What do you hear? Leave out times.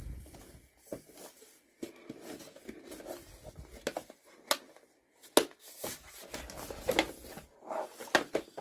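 A white cardboard product box being handled and opened by hand: scraping and rustling as the box slides on a wooden desk and its lid lifts, with scattered sharp taps and clicks of cardboard.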